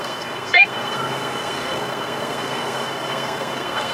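Steady low hiss of quiet car-cabin ambience, broken once just under a second in by a short, sharp pitched blip.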